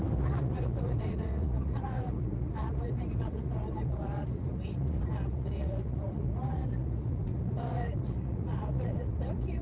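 Steady low road and engine rumble inside a moving car's cabin at highway speed, with a woman's voice talking over it.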